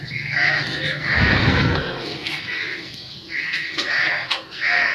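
Crows cawing, several short harsh calls at irregular spacing, with a brief low rumble about one and a half seconds in.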